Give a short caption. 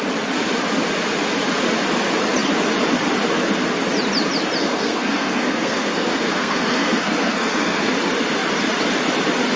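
Steady rushing of surf breaking on a beach, swelling and easing a little.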